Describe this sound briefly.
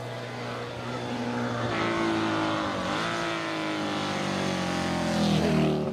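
Racing sidecar engines revving hard as the outfits pass one after another. The engine note climbs and drops again and again through gear changes and lifts for corners.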